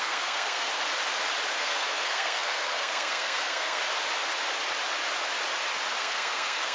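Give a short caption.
Mountain stream rushing steadily over rocky cascades, an even, unbroken roar of falling water.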